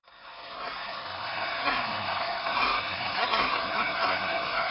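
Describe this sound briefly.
Steam hissing from the standing Peppercorn A1 Pacific steam locomotive 60163 Tornado.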